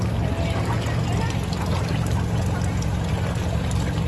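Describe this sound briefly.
Floodwater sloshing and trickling around a car, over a steady low rumble.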